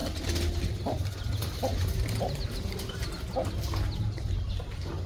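Yard birds, chickens and zebra doves, giving short scattered calls about once a second, over a low steady hum.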